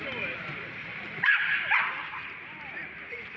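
A dog barking twice, two short barks about half a second apart, over faint background voices. A single sharp knock comes near the end.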